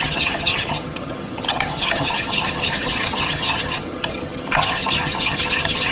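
A metal spoon stirring a thick spiced yogurt marinade in a glass bowl: continuous wet scraping, with a few sharp clicks of the spoon against the glass.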